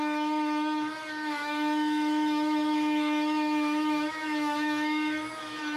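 Rockwell Sonicrafter 4.2 amp oscillating multi-tool running steadily as it cuts through drywall: a high, even buzz that dips briefly in level and pitch three times as the blade is pressed into the board.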